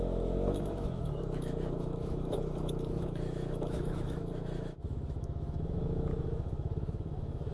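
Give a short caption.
Motorcycle engine running steadily on a rough off-road track, with scattered clicks and rattles over it.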